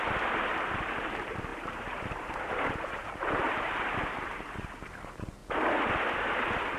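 Sea waves breaking and washing over a rocky shore: rushing surf in three surges, the last cut off abruptly near the end. It sounds muffled, with no high end, like an old film soundtrack.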